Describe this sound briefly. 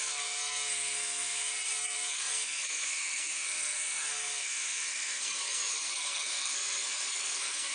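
Black & Decker angle grinder with a cutting disc running steadily as it cuts through a thin sheet-metal plate: a continuous high whine over a grinding hiss.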